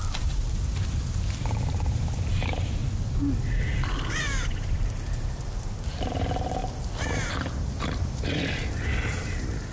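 Wind rumbling steadily through a snowy night, with a few short animal cries cutting through it. Each cry falls in pitch, one near the middle and another a little later.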